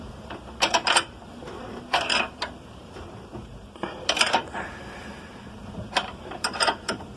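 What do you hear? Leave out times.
Ratcheting wrench clicking in short runs, one run per swing, as it tightens the nut on a tie rod end's stud.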